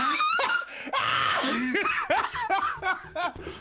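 Two men laughing loudly and hard together, their laughter swooping up and down in pitch with breathy gasps between peals.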